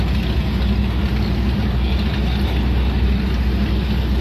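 Pickup truck engines running steadily, one of them towing a boat on its trailer up the launch ramp.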